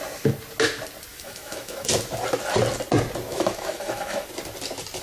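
Stack of magnets capped with bottle caps clicking and knocking against the tissue box and the pulsed Rodin coil as it is set in place under the coil. There are a few sharp knocks in the first three seconds or so, then faint rapid ticking.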